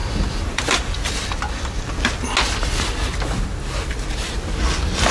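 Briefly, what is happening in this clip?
Scattered sharp metal clicks and clinks of a hand wrench working a seized bolt on a truck's rear-axle final drive housing.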